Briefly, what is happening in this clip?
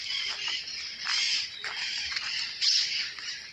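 Many birds chirping at once in a dense, unbroken chorus.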